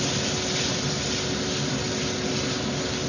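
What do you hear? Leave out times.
Diced chicken sizzling steadily in hot oil in a nonstick frying pan, turned now and then with a spatula, over a steady hum.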